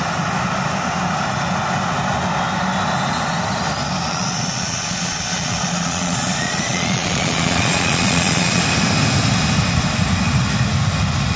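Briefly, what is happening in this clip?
Airbus A320 jet airliner's twin engines running steadily on the runway.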